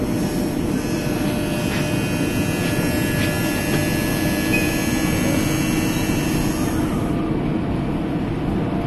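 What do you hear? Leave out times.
Suspended monorail cabin of the Düsseldorf Airport SkyTrain running along its elevated guideway, heard from inside: a steady low rumble.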